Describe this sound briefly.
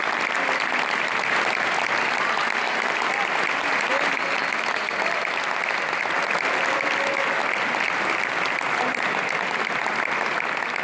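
Theatre audience applauding.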